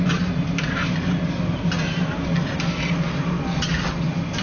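Metal spatula and ladle scraping and clinking on a large iron tawa as a heap of frying egg and mince is stirred, with a sharp clink about once a second. A steady low hum runs underneath.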